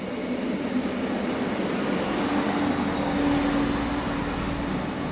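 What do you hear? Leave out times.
A diesel multiple unit running in past the platform.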